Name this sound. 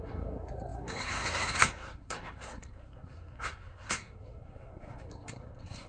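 antenna pole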